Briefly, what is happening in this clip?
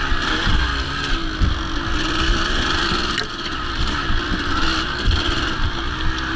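Kawasaki KDX200 two-stroke dirt bike engine running under load on a trail ride, its revs rising and falling continuously.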